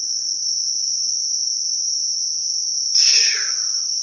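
Steady high-pitched chorus of crickets. About three seconds in, a brief louder noise falls in pitch and fades within about half a second.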